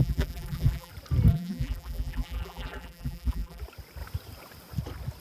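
Wind buffeting the microphone in irregular low rumbles aboard a canoe drifting on a river, with a short faint pitched sound about a second in.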